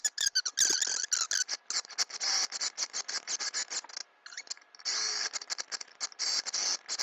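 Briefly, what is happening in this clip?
Cordless drill with a 25/64-inch (9.92 mm) bit enlarging tuner holes in a wooden guitar headstock.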